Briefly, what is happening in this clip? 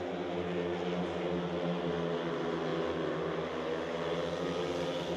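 Several speedway bikes' single-cylinder 500 cc methanol engines running flat out in a race, a steady howl whose pitch dips and rises as the riders slide through the bends.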